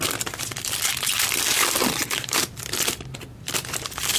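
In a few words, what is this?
card pack wrapper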